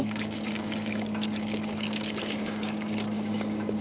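Bone broth pouring steadily into an enamelled cast iron Dutch oven over meat and vegetables, with many small splashes.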